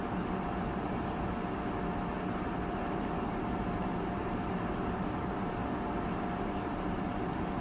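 A steady hum and hiss with one constant tone, unchanging, with no separate clicks or events.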